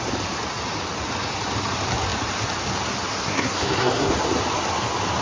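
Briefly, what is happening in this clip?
00 gauge model Class 73 and Class 153 trains running together on a layout: a steady whirring rush of their motors and wheels on the track, swelling and easing a little.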